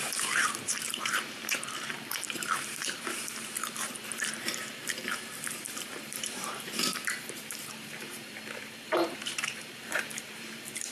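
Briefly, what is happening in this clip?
Close-miked crunching and chewing of crackers with cream cheese: a steady run of crisp bites and crunches.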